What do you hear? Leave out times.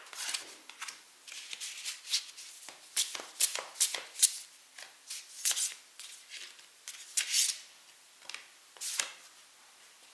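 Tarot cards being handled and laid out on a cloth-covered table.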